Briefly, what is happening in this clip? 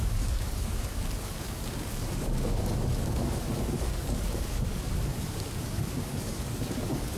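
Steady heavy rain with rolls of thunder.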